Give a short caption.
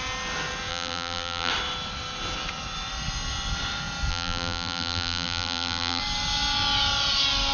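Radio-controlled model airplane's motor and propeller whining overhead as a steady, multi-pitched drone.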